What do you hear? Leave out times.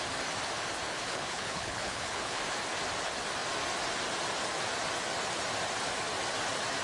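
Heavy rain pouring steadily, an even unbroken hiss.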